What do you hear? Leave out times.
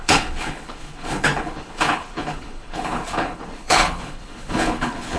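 Sheet-metal chimney cap with a mesh screen being twisted and pushed down onto the top of a stovepipe: metal scraping and rattling.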